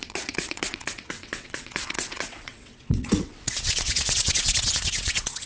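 Close-miked hand sounds: a quick run of light clicks for about three seconds, a thump just past the middle, then hands rubbing close to the microphone in a steady, scratchy hiss.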